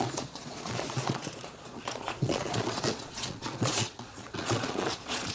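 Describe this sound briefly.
Plastic packaging crinkling and rustling as a set-top box is handled, an irregular crackle of many small clicks.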